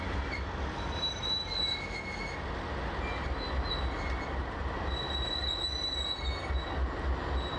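Freight cars rolling slowly with high wheel squeal that comes and goes, over the low pulsing rumble of a Norfolk Southern diesel locomotive's engine, which grows a little stronger in the second half.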